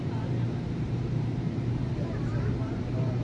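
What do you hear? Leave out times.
Inside a light-rail car running at steady speed: a constant low hum with rumbling wheel and track noise, unchanging in level.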